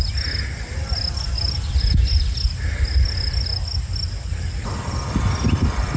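Insects chirping in a steady run of short, high, repeated pulses, over a low wind rumble on the microphone that gets choppier near the end.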